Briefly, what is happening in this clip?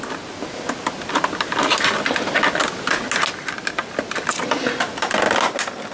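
Irregular sharp plastic clicks and snaps from a Lenovo ThinkPad's plastic keyboard cover being pried and popped loose, some clicks in quick clusters.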